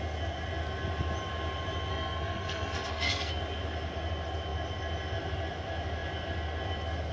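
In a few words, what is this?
diesel locomotive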